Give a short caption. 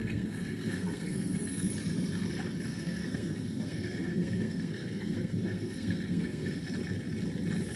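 Forklift engines running steadily, a low rumble.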